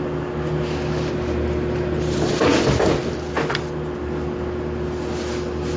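A brief burst of clattering and rustling handling noise about two and a half seconds in, several quick knocks close together with a smaller one just after, over a steady low hum.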